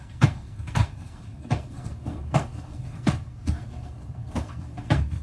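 A series of about eight short knocks, irregularly spaced roughly half a second to a second apart, which the resident takes for the upstairs neighbours hitting things in their kitchen.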